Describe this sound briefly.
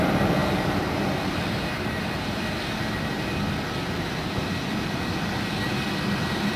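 Four-engine Ilyushin Il-76 jet transport's turbofans at takeoff power during its takeoff roll.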